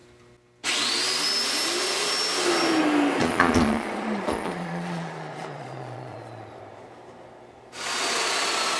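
Festool Domino joiner and its dust extractor switching on abruptly about half a second in for a mortise plunge cut, then winding down with a long falling whine. They start up again near the end for the next cut.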